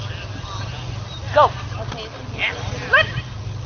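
A dog giving two short, high barks about a second and a half apart, the first falling and the second rising in pitch, over a low steady hum and faint distant voices.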